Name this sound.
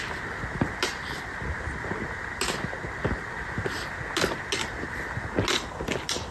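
footsteps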